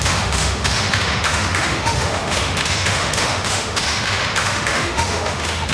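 A group of children clapping their hands together in a steady rhythm, about four claps a second.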